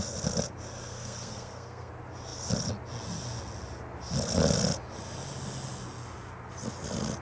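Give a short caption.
A sleeping pit bull-type dog snoring.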